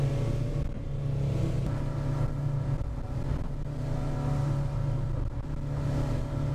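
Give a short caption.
Boat engine running steadily at cruising speed, heard from inside a small pilothouse cabin, with water rushing along the hull.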